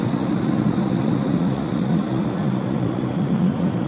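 Vertical wind tunnel for indoor skydiving running: a steady rush of air from its fans with a low hum underneath and a faint high whine.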